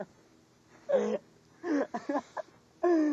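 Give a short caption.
A man groaning in pain after a mountain-bike crash: about four short, wordless groans with pauses between them.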